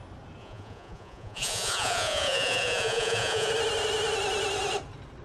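Milwaukee M18 FUEL FPD3 (2904) cordless hammer drill boring into a thick wood block with a large wood bit. The motor starts about one and a half seconds in, with a whine that drops in pitch as the bit bites and loads up, then runs steadily. It stops briefly, then starts again near the end.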